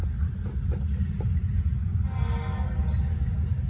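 CSX freight train of covered hopper cars rolling through a grade crossing: a steady low rumble of wheels on rail, with a few sharp clicks and a brief higher tone a little past the middle.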